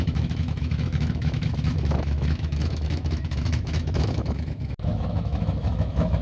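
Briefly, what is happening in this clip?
Classic American cars' engines rumbling at low speed as they creep past one after another, a deep, steady exhaust throb with slight revving.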